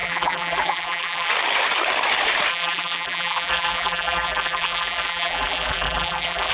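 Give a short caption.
Wooden dog sled's runners sliding and scraping over wet, slushy snow: a steady hiss that swells and fades.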